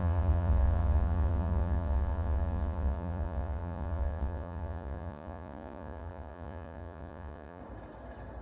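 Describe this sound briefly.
Fan-cooled electric motor with a low hum.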